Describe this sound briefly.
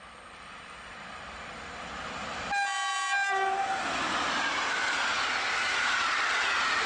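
An EP08 electric locomotive and its InterCity passenger coaches approach at full speed.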